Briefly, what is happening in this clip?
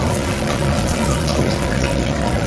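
Water running at a shampoo basin while hands massage thick shampoo lather through wet hair, over a steady low hum.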